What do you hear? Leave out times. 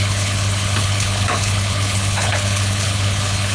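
Chicken pieces sizzling in a nonstick frying pan as a wooden spatula stirs them, with scattered clicks of the spatula against the pan, over a steady low hum.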